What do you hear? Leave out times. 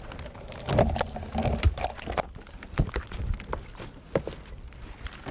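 Kayak paddling.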